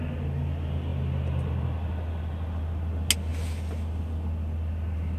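Steady low hum of a car's idling engine heard inside the cabin, with a single sharp click about three seconds in.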